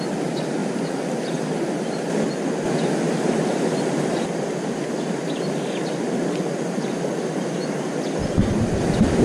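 Steady rush of a small, fast-flowing river, with a couple of soft knocks near the end.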